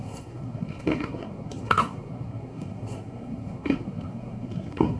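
A person drinking juice from a glass: a handful of short, separate sips and swallows over a low room background, the last two close together near the end.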